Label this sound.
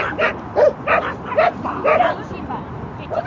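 dog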